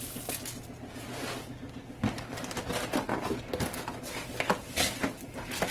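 Dry crisped rice cereal pouring from the box into a foil pan of marshmallow mix, then, from about one and a half seconds in, a wooden spatula stirring it in: crunching cereal and crinkling scrapes against the thin aluminium pan.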